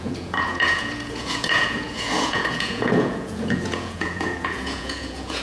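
A measuring cup clinks and scrapes against a sugar canister while sugar is scooped out, with a few sharp knocks that ring briefly.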